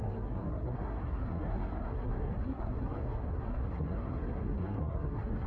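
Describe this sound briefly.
Steady road and wind rumble of a car on the move.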